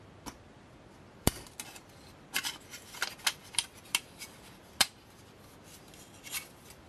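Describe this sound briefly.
Sharp plastic clicks and taps as a 1/24 scale model car's plastic chassis is pressed and fitted into its body shell.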